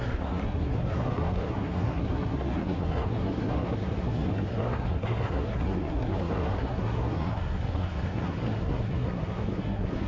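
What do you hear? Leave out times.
Twin-turbo Nissan 350Z driving at speed, its engine's steady drone under heavy wind noise buffeting the microphone.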